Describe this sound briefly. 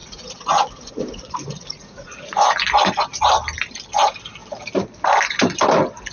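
Muscovy duck feeding from a tub of chopped kale in water: its bill dabbling and snapping in the water, giving short wet clicks, drips and splashes at irregular intervals.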